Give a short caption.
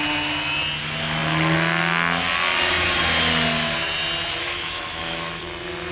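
Compass Atom 500 electric RC helicopter in aerobatic flight: its motor, gear and rotor whine rises and falls in pitch again and again as it manoeuvres.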